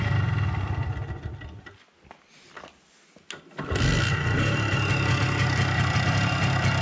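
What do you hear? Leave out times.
1978 MZ TS 250's single-cylinder two-stroke engine idling after being started.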